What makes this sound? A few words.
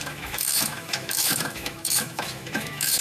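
ratchet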